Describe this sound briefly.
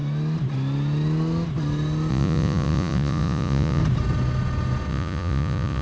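Kawasaki Z900RS Cafe's inline-four engine accelerating away from a stop through the gears. Its pitch climbs in each gear and drops back at each of several upshifts.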